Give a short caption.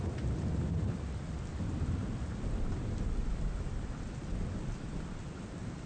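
Thunderstorm.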